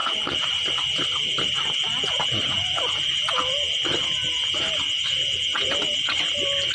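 Mother dog eating the afterbirth and licking a newborn puppy: wet mouth clicks and smacks, a few sharp ones, the loudest near the end, with faint short squeaks from the newborn puppies, over a steady high-pitched trill of night insects.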